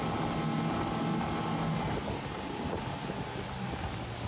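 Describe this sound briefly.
Yamaha 115 outboard motor running under way while towing an inflatable ride, with the rush of the boat's wake and wind on the microphone.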